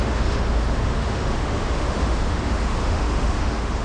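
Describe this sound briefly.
A car driving along a busy city road: a steady low rumble of engine, tyre and traffic noise.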